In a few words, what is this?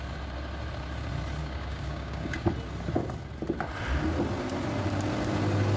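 engine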